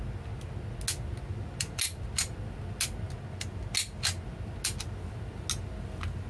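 A series of about ten sharp, small metallic clicks at uneven intervals, from parts of an Umarex Walther PPK/S air pistol being handled and fitted.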